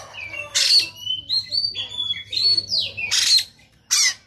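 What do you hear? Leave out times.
Oriental magpie-robin singing loudly in varied phrases: fast rattling trills of repeated sharp notes, quick rising whistles and chattering calls.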